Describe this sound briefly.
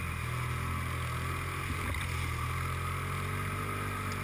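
Can-Am ATV engine running steadily under load while the quad ploughs through mud and water.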